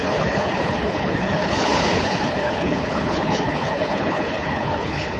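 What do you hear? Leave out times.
Freight train of covered hopper wagons rolling past at close range: a steady noise of wheels on rail, with a few brief sharper clacks as the wheels pass over the rail joints.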